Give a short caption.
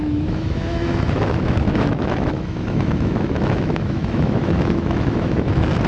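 2005 Kawasaki ZX-10R's inline-four engine heard from on board at speed, under heavy wind rush on the microphone.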